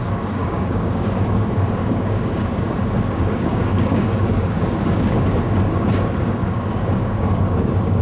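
Steady low rumble of engine and road noise, heard on board a moving vehicle.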